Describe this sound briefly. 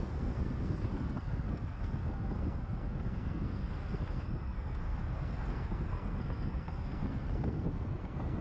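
Steady wind rush on the microphone of a moving velomobile, mixed with road noise and nearby car traffic.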